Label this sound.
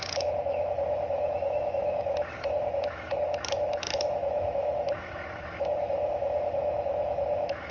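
RC excavator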